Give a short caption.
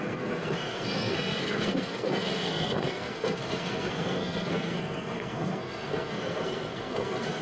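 Several electric R/C monster trucks racing on dirt: their motors whine, rising and falling in pitch with the throttle, over the hiss of tyres in the dirt. Scattered sharp thumps come as the trucks hit and land off the ramps.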